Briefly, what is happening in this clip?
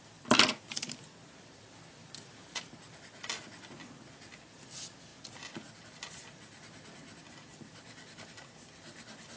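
Pencil scratching and tapping on paper in short strokes while drawing.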